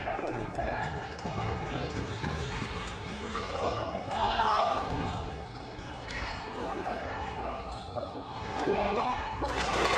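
Basketball being dribbled on a hardwood gym floor during live play, with sneakers squeaking and players' and spectators' voices echoing in the gym.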